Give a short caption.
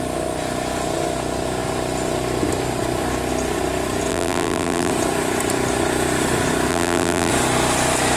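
Wolf-Garten garden tractor's engine running steadily while it pushes snow with a front blade.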